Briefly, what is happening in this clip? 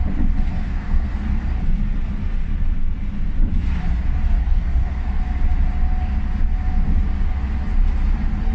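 Ikarus 280 articulated bus running under way, heard from inside the passenger cabin.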